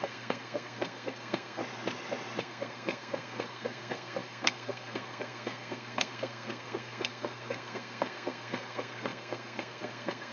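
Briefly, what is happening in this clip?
Vintage KitchenAid direct-drive top-load washer agitating a load in water.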